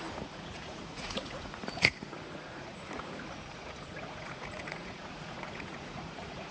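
River water flowing steadily, with a few sharp clicks, the loudest about one and a half seconds in.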